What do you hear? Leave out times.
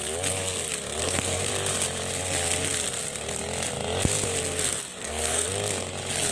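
Backpack brush cutter engine idling.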